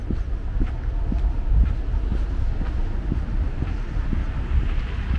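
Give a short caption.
Winter city street ambience.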